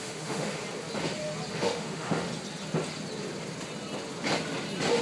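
Passenger train coach running along the track: a steady rumble with irregular clacks and knocks of the wheels over rail joints, the loudest knock about four and a half seconds in.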